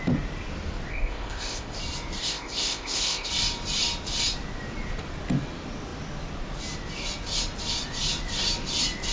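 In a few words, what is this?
paintbrush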